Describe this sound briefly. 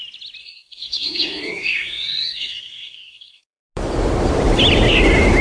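Birds chirping in two short bursts.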